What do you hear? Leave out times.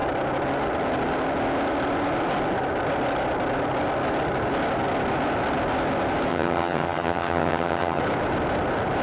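Motorcycle riding along.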